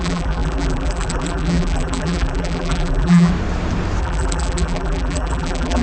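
Computer keyboard keys being typed in short clusters of clicks, over a steady low background hum.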